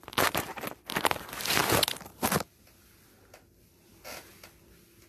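Handling noise on a phone's microphone: loud rustling, scraping and crackling for about three seconds while the phone is moved and set in place, then quiet with one soft brush of noise near the end.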